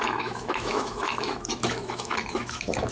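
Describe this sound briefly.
Close-miked eating of a croffle with whipped cream and chocolate syrup: irregular crisp crunches and wet chewing smacks, one after another.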